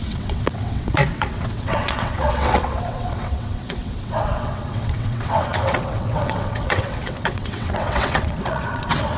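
Sharp clicks and soft scraping and rustling as a homemade PVC spud gun is handled and readied to fire; the two loudest clicks come about half a second in and about six and a half seconds in, and no shot goes off.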